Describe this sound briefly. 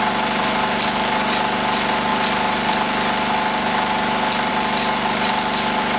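Whitehead petrol generator's engine running steadily at a constant speed.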